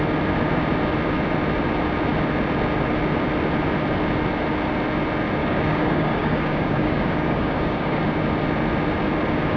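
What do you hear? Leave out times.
Electric motor and propeller of an FPV model aircraft, heard through its onboard camera: a steady hum at constant throttle over a loud rush of wind noise.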